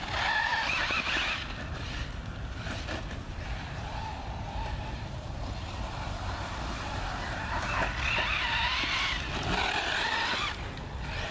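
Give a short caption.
Radio-controlled car driving hard on a dusty gravel path, its motor whining and wavering up and down in pitch with the throttle, growing louder and fading several times as it passes near and pulls away.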